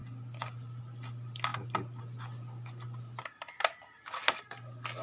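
Scissors cutting paper: a run of irregular, sharp snips and blade clicks as they cut along a drawn outline. A low steady hum runs underneath.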